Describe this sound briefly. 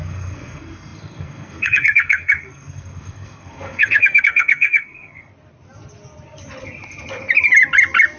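Yellow-vented bulbul (trucukan) calling in its breeding condition, a female's call to draw males.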